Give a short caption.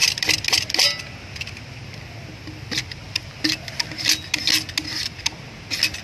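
A utility knife blade scraping and shaving the green skin off a bamboo tube in many short, quick strokes. The scratching comes in fast runs.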